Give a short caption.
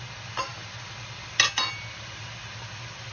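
Cooked chicken pieces stirred and scraped out of a stainless steel frying pan with a wooden spoon: faint sizzling and scattered sharp taps of the spoon against the metal pan and bowl, over a steady low hum.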